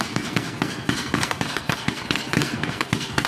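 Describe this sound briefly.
Mad Ox Pyro Fury 500-gram, 200-shot fireworks cake firing.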